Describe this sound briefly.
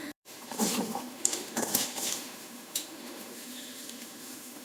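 Puffed paddy rice coated in jaggery syrup rustling and crackling as hands grab and squeeze it into balls.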